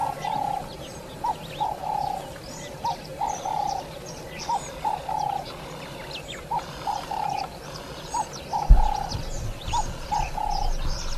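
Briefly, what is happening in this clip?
Wild birds calling.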